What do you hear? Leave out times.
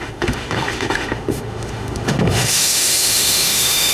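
DeWalt cordless drill spinning a yellow nylon drill brush scrubbing a soapy cabinet surface: a steady motor whine with bristle scrubbing.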